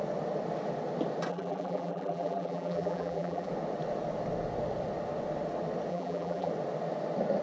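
Steady whirring background noise, with a few faint light clicks of bolts being threaded by hand into a camshaft phaser.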